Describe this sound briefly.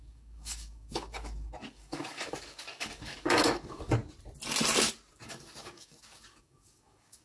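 Knife cutting along rolls of filled filo pastry on baking paper, with paper rustling and scattered light knocks from handling the dough.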